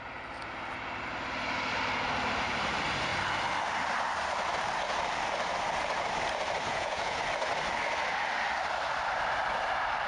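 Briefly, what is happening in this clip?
Diesel passenger train approaching and passing close at speed.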